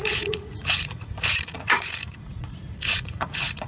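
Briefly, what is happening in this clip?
Socket ratchet on an extension clicking in several runs of quick strokes, with short pauses between, as loosened spark plugs are spun out of the cylinder head.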